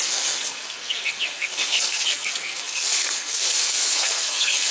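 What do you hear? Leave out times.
Plastic bag crinkling and rustling as it is handled and scrunched up by hand, coming in uneven crackly bursts with two quieter spells.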